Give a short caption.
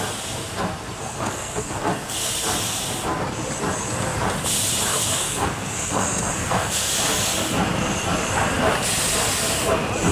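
USATC S160 2-8-0 steam locomotive moving off slowly.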